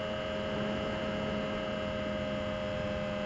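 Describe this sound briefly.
Motor and propeller of a small RC model plane in flight, heard from a camera mounted on the plane.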